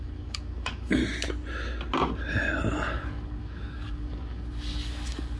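Scattered light clicks and knocks of a motorcycle carburetor and small hand tools being handled while it is taken apart. The loudest knock comes about two seconds in, over a steady low hum.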